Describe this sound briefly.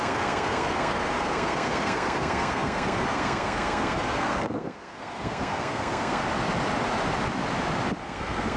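Steady rush of a wide, multi-tiered cascading waterfall pouring over rock ledges into a pool.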